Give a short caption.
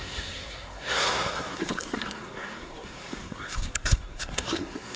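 Shallow river water sloshing and splashing around a large common carp held in the hands as it is released, in a few swells.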